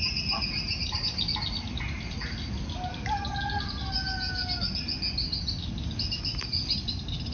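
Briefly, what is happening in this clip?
Birds chirping and insects trilling, over a low steady rumble.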